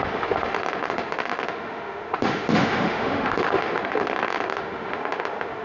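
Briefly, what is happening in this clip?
Morena Fireworks aerial display: a rapid, irregular series of sharp bangs and crackling from bursting shells and stars.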